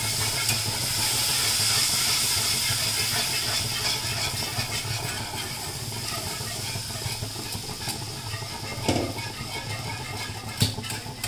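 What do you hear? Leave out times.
A wire whisk clinking against a nonstick pan of butter-and-flour roux.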